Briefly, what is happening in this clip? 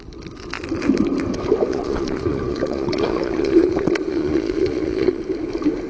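Muffled underwater sound picked up by a submerged camera: a steady low rushing hum with gurgling.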